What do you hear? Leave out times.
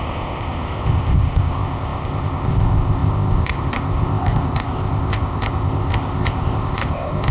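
Steady in-cabin road noise of a car driving at motorway speed: a low tyre and engine rumble. Light ticks come and go through it.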